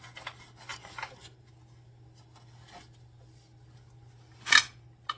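Gloved hands handling a foil underbody heat shield, making light rubbing and small clicks, with one short, loud scrape a little before the end. A steady low hum runs underneath.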